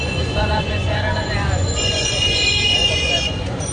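Busy street noise of voices and traffic rumble, with a horn held for about a second and a half in the second half. Under it, hot oil bubbles in a large wok as battered pieces fry.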